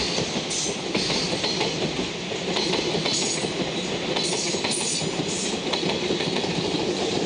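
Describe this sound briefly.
Container freight train's wagons rolling past, loud and steady, steel wheels clacking over the rail joints.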